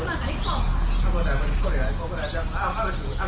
枋山鄉枋山路, Fangshan Township - Small village
Small village, traffic sound, birds sound